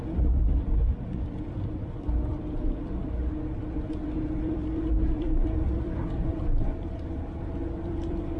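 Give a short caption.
Suzuki Jimny driving along a highway: steady engine and road hum.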